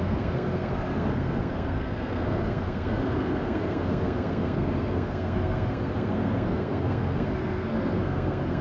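A large farm tractor's diesel engine running steadily as it tows a loaded forage wagon, heard close from a camera mounted on the tractor, with a constant low hum and a few faint steady tones over it.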